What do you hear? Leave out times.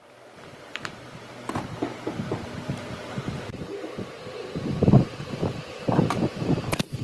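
Pneumatic brad nailer firing into pine frame strips, sharp single shots.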